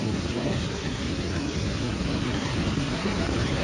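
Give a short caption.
Steady rushing of a mountain river tumbling over rocks, with faint distant crowd voices.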